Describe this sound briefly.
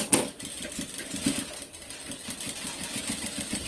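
Sun Special industrial straight-stitch sewing machine stitching a short seam across a fabric strap.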